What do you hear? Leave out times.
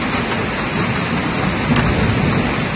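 Heavy cloudburst rain pouring down steadily in a dense hiss, with low rumbles of thunder swelling several times.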